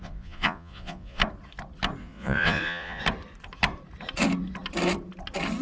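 Metal clicks, taps and a brief squeak as a hand works the fittings on the fuel injection pump of a Fiat 411c crawler's stopped diesel engine. From about four and a half seconds in there is a rhythmic stroking, about two strokes a second. This is the fuel system being worked to get diesel to the pump after about two years standing.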